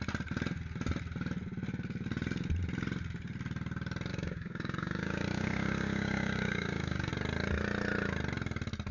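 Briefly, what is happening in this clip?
Racing lawnmower's small petrol engine catching and running.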